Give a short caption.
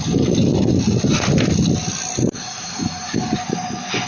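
Refrigeration vacuum pump running with a loud, rough rattle, evacuating a refrigerator's sealed system before an R600a charge.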